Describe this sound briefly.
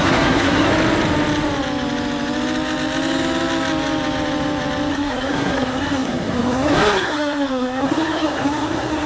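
Quadcopter's DYS 2204 1960 KV brushless motors spinning 5045 bullnose propellers on a 4S battery: a loud buzzing whine whose pitch rises and falls with the throttle.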